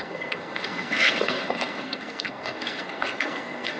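Turn signal flasher of a 1995 Cadillac Fleetwood clicking faintly while the left blinker is on, with the flash rate changing: a fast rate is typical of a failed bulb filament. Handling and rustling noise is mixed in, loudest about a second in.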